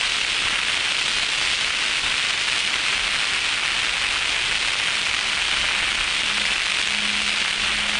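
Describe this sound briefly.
Steady rushing wind noise with a crackling hiss, from air blowing over a camera mounted outside on the hood of a car driving an autocross course.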